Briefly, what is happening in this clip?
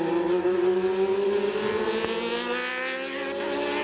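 Formula 1 racing engines, among them the 1991 Osella FondMetal's Ford Cosworth V8, revving hard up through the gears and dropping back as the cars lift off for corners.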